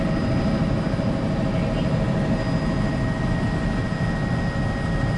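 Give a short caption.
Helicopter in flight heard from inside the cabin.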